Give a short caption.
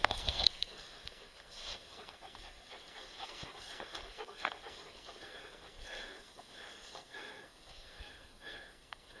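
A dog panting in quick, even breaths close to the microphone.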